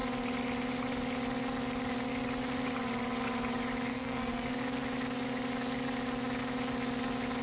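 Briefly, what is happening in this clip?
DJI Mavic quadcopter drone in flight: its motors and propellers give a loud, steady hum whose pitch wavers slightly, with a thin high whine above it.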